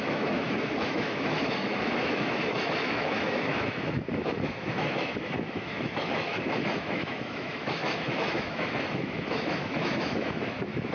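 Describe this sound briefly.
Container freight wagons rolling past at close range: a continuous rumble of steel wheels on rail, with repeated clacking as the wheels cross rail joints.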